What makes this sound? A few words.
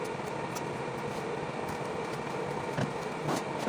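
machine hum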